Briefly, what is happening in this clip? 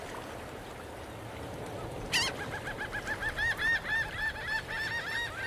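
Soft water and wind ambience.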